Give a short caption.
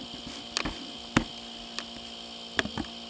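Computer mouse button clicking several times at irregular intervals over a steady electrical hum.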